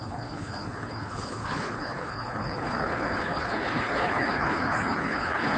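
A cricket chirping faintly in a steady quick rhythm of about four chirps a second, stopping near the end, over a low rumble of background noise that slowly grows louder.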